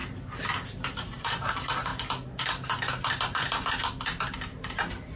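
A spoon clicking and rattling against cereal in a plastic bowl as it is stirred and scooped: a quick run of light clicks, several a second, that stops shortly before the end.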